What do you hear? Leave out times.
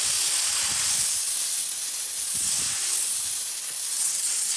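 Iris Ohyama canister steam cleaner jetting steam from its narrow nozzle.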